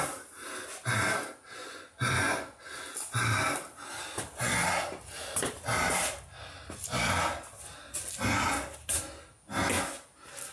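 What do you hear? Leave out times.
A man breathing hard and fast, catching his breath after a set of six-count burpees.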